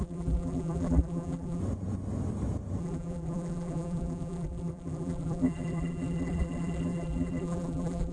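Steady, loud drone of a small propeller airliner's engines and propellers heard inside the passenger cabin during the landing approach, with a deep hum under it. About halfway through, a faint steady high two-note tone sounds for about two seconds.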